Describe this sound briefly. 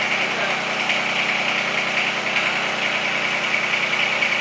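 John Deere compact tractor engine running steadily at idle, with a steady high whine over it.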